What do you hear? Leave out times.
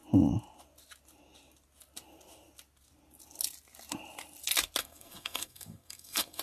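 Plastic caution tape being peeled and torn off a small wrapped object by hand.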